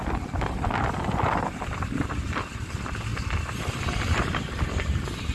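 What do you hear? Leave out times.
Wind rumbling on the microphone over outdoor street noise.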